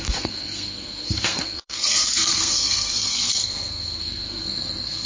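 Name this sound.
water pouring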